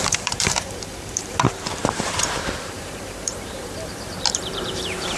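Outdoor ambience with scattered sharp clicks and knocks, the loudest about one and a half seconds in, and a brief rapid run of high ticks like a chirping trill about four and a half seconds in.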